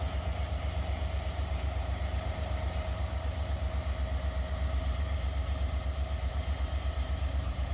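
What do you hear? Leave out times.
Norfolk Southern diesel-electric freight locomotive's engine running close by.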